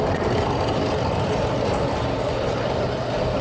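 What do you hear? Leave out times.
Suzuki LT185 quad's single-cylinder four-stroke engine running steadily at idle.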